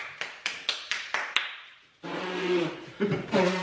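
Quick, even taps or slaps, about four a second, that die away before the two-second mark. About two seconds in, a person makes a loud, drawn-out wordless vocal noise held at a steady pitch, which sounds like an elephant.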